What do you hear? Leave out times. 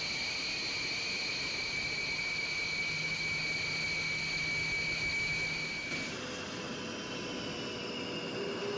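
High-pitched turbine whine and hiss of a Sukhoi Su-34's twin jet engines as the jet taxis. The whine holds several tones that drift slowly in pitch, and it changes abruptly a few times.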